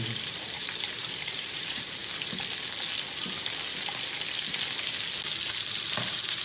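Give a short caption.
Pork belly and kidneys sizzling on a grill plate: a steady high hiss.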